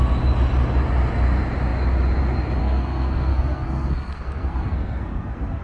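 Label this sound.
road traffic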